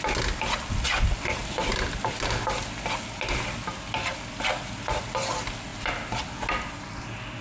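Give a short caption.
Wooden spatula stirring and tossing rice in a hot wok, with irregular sharp taps and scrapes of the spatula against the pan over a low frying sizzle.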